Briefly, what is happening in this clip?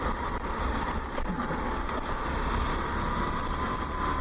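Racing kart engine heard from onboard at full race pace, its pitch rising and falling again and again as it accelerates out of corners and lifts into the next, over a steady low rumble.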